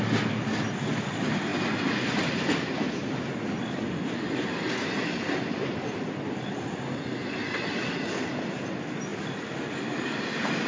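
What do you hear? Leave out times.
CSX double-stack intermodal freight cars rolling past: a steady rumble of steel wheels on rail with a running clatter of clicks as the wheels cross rail joints.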